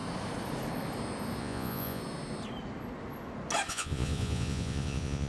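2009 Suzuki Boulevard C50's 805 cc V-twin being started: a brief crank on the starter about three and a half seconds in, then it catches at once and settles into a steady, evenly pulsing idle.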